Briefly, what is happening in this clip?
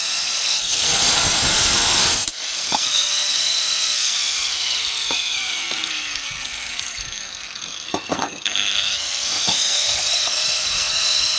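Electric angle grinder grinding and cutting into steel chain links. The motor's whine rises and falls with the load, and it breaks off several times and spins back up.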